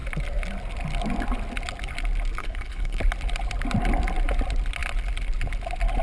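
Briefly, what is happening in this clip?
Muffled water sound picked up by a GoPro in its waterproof housing just below the surface.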